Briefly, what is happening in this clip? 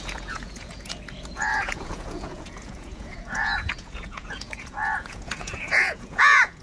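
A flock of house crows cawing, many short calls one after another and sometimes overlapping.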